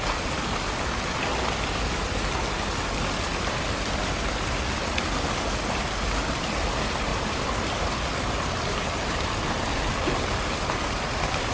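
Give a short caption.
Steady rush of running water in a polar bear's pool, even and unbroken throughout.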